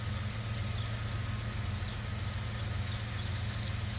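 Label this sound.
diesel locomotive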